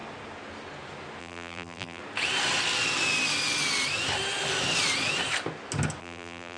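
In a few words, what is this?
cordless drill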